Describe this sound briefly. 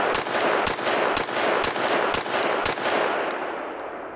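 Unsuppressed .300 Blackout AR pistol fired in rapid semi-automatic strings through a Q Cherry Bomb muzzle device, with 150-grain Fiocchi loads.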